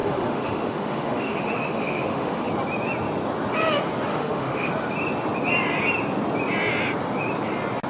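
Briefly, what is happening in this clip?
Birds calling over a steady rushing outdoor background noise.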